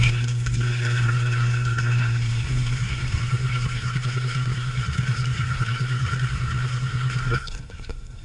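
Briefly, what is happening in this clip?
Samsung high-efficiency top-load washer spinning its drum, a steady low motor hum heard from inside the tub.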